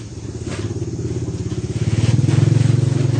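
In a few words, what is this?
engine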